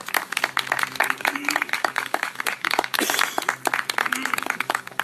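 Hand clapping: a fast, steady run of sharp, loud claps, about six a second, that starts suddenly and stops just before the end.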